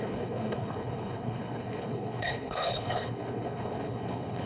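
A metal spoon knocking against a small pan twice, about halfway through: a sharp tap, then a short ringing clink, as toasted curry leaves are spooned out. Otherwise quiet.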